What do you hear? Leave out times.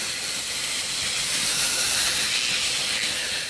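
Steady hiss of background noise that swells and fades slightly, with no distinct event standing out.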